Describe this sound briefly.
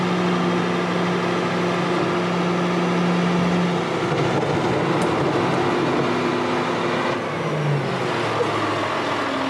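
Heavy diesel engine of a CCC garbage truck running, its pitch shifting up and down several times as the engine speed changes.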